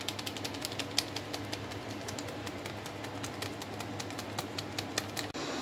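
Dried oregano crumbled between fingers and sprinkled over a foil tray of cheese-topped lasagna: a patter of fine, irregular crackling ticks that stops abruptly near the end.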